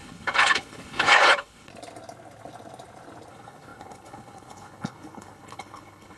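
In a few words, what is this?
boiling pot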